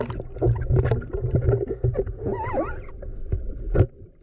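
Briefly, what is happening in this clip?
Water sloshing and gurgling around a small boat, with frequent short knocks and splashes over a steady hum.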